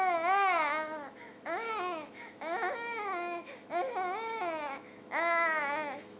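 Five-month-old baby vocalizing on her tummy: five drawn-out, high-pitched babbling sounds, each rising and falling in pitch, with short breaks between them.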